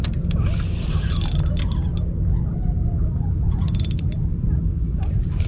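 Spinning reel being cranked against a hooked fish, its mechanism clicking in two short bursts, about half a second in and again about three and a half seconds in, over a steady low rumble.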